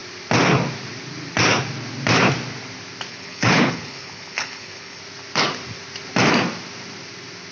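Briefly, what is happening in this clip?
Tensioned binding on a compressed clothing bale being cut with a utility knife.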